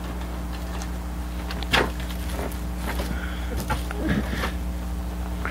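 Steady low electrical buzz from mains interference in the recording's audio chain, a buzz that rerouting the mic cable has not cured. A faint click about two seconds in and soft handling rustles near the middle sit on top of it.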